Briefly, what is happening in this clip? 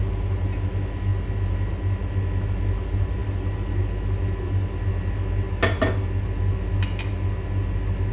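Pot of chicken kabsa, broth and rice, simmering on a stove under a steady low rumble and hum, with a few short knocks against the pot.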